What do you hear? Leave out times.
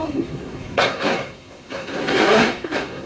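Metal spoon scraping and clinking against a plate while scooping up rice and egg: three separate scrapes.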